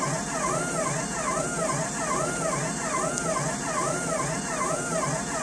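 Stepper motors of a Denford Sherline CNC mill whining as the table traces a circular spiral with no workpiece, the pitch rising and falling in even arcs about twice a second as the axes speed up and slow down around the circle.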